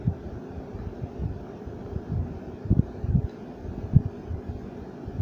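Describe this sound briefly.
A man gulping beer from a pint glass.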